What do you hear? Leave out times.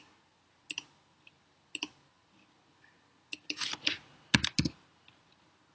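Computer mouse clicking.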